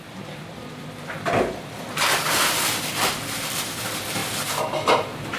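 Food frying in oil in a wok, with a loud burst of sizzling about two seconds in and a few knocks and clicks of a spatula against the wok.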